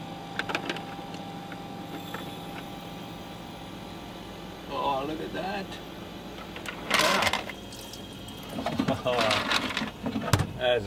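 Devanti portable countertop ice maker running with a steady electric hum as it releases a batch of freshly frozen cubes off its chilling prongs into the basket, with a brief clatter about seven seconds in.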